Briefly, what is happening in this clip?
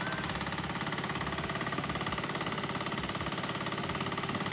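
Pasquali 10.5 HP two-wheel tractor engine running steadily with a fast, even pulsing, driving a small Vidhata stationary grain thresher through a PTO shaft while sheaves are fed into it.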